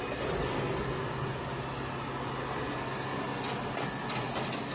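Linear vibrating screen sorting cracked corn, running with a steady mechanical hum and rattle from its vibration motors and shaking decks, while grits and grain pour out into plastic buckets. A few sharp ticks come near the end, the loudest about four seconds in.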